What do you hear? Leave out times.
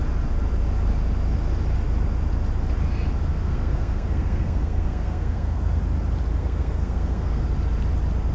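Steady low rumble of a McKinna 65 motor yacht's diesel engines running at slow, no-wake speed, heard from the flybridge.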